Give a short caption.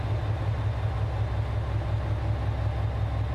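Diesel limited express train's engines running at the platform with a steady low throbbing.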